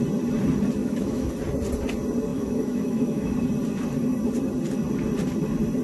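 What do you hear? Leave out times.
Two-burner propane forge running with a steady, even low rushing noise while steel heats inside it, with a few faint clicks.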